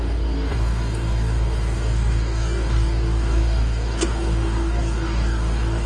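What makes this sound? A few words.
boat engine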